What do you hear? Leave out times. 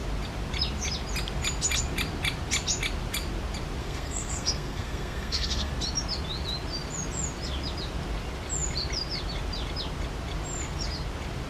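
Small birds chirping: short high chirps and quick down-slurred calls scattered throughout.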